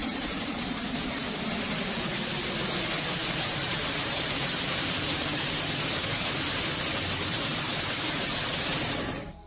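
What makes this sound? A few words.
balloon burner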